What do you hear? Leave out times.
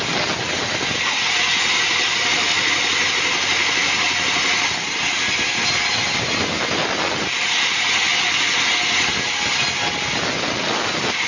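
Bandsaw mill running steadily while its blade rips acacia planks lengthwise.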